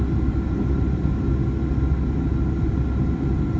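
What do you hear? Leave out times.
Cabin noise of an airliner in flight: a loud, steady rumble of engines and rushing air, with faint steady tones above it.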